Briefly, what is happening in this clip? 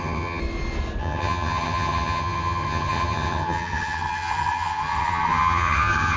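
Electric race car's motors whining at speed over tyre noise.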